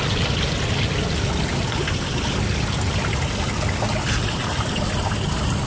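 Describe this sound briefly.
Rainwater running into a large storm drain, a steady rush of pouring and trickling water.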